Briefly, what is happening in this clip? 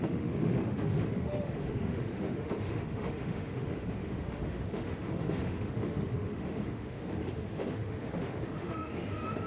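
Passenger train's steel wheels running on the rails, heard from an open carriage window.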